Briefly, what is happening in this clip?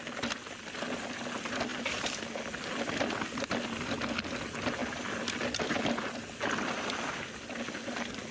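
Mountain bike riding fast down a loose, rocky trail: the tyres crunch and skid over gravel and stones, and there are many small knocks and rattles from the bike.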